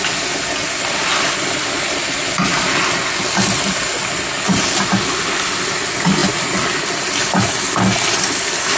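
Beef, tomatoes and vegetables sizzling steadily in a stainless steel pan while being stirred with a wooden spoon, with several short knocks of the spoon against the pan.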